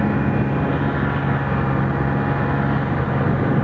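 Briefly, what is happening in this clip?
Snowmobile engine running steadily while riding, heard up close.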